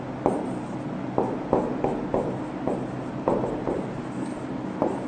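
Marker pen writing on a whiteboard: a string of short, separate strokes and taps, about two a second, over a low steady hum.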